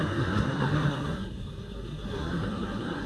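Kovea TKL-N894 gas lantern burning on its gas canister, a steady hiss from the burner. The hiss dips briefly about halfway through, then carries on slightly quieter.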